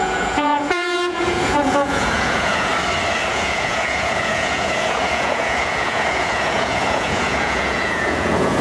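Express passenger train sounding a two-note horn blast about half a second in, then running past at speed with a steady rush of wheels on rails.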